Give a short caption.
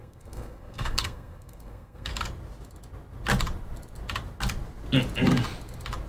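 Typing on a computer keyboard: faint, irregular key clicks in short runs.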